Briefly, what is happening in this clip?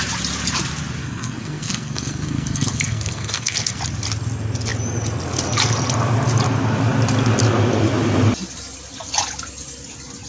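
Water running steadily and growing louder.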